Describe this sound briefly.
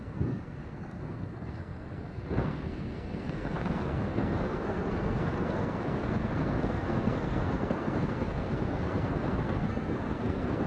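A motorcycle being ridden along a road, its running noise mixed with wind rushing over the microphone in a steady dense roar.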